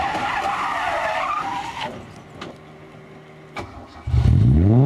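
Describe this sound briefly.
A small rally car's engine revving hard through bends, its note repeatedly climbing and falling as it brakes, shifts down and pulls away again.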